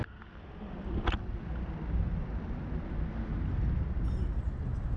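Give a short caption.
Wind buffeting the microphone of a camera riding on a moving bicycle: a steady low rumble.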